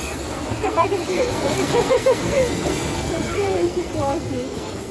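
Indistinct background chatter of several voices over a steady low background rumble.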